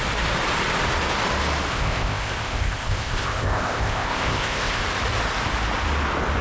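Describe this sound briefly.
Small sea waves breaking and washing up the beach.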